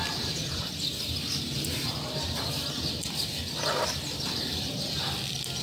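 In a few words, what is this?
birds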